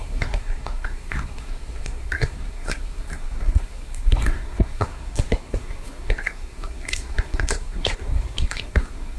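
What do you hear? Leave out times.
Unintelligible whispering very close to a microphone, made mostly of wet mouth clicks and smacks with breathy whispered syllables, in a steady irregular stream.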